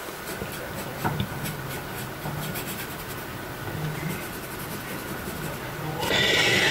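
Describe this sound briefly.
Drawing on paper: faint scratching of the drawing tool's strokes across the sheet.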